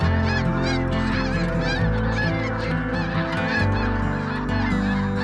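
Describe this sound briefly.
A large flock of snow geese calling overhead: a dense chorus of many overlapping high honks.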